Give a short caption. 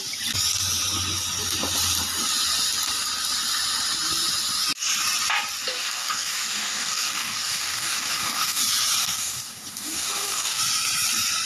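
Clinks of metal utensils.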